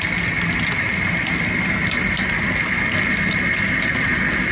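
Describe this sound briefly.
HO scale model freight train rolling past on the layout: the cars' wheels rumble along the track with scattered sharp clicks, over a steady high whine.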